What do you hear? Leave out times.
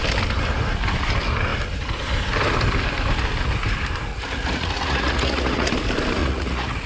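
Wind buffeting a GoPro microphone during a fast downhill mountain-bike descent, a continuous loud rumble. Over it come the rough noise of tyres on rocky trail and frequent knocks and rattles from the bike.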